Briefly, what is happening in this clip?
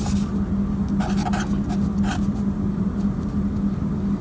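Felt-tip marker scratching across a paper log sheet in several short bursts of writing strokes, over a steady low hum.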